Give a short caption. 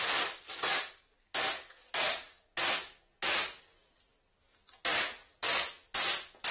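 Hammer blows on the plastic back casing of an HP LCD monitor lying face down.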